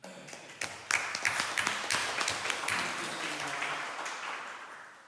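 Audience applauding: a few scattered claps, then dense clapping from about a second in that fades out near the end.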